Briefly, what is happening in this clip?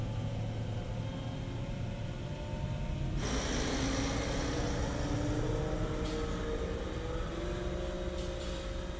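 Heavy diesel farm machinery running close by.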